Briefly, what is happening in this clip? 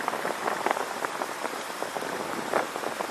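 Steady hiss of a car on the move, with many irregular light ticks and crackles over it.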